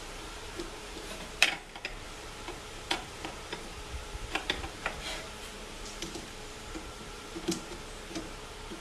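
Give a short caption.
A screwdriver working a hose clamp on a hydraulic lift pump's hose fitting: scattered light metal clicks and taps.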